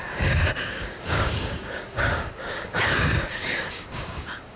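A few short breathy vocal sounds from the actors, exhales and gasps with gaps between them; the loudest comes about three seconds in.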